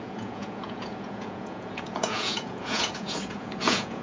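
Chopsticks ticking faintly against a bowl, then four or five short, hissy slurps from about two seconds in as the last of the noodles are shoveled from the bowl held to the mouth.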